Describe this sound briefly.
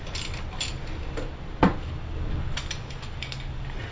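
Hand ratchet and metal tools clicking and clinking against the front wheel hub bearing's mounting bolts.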